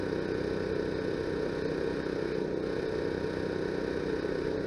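An engine running steadily at idle, a constant even hum with no change in speed.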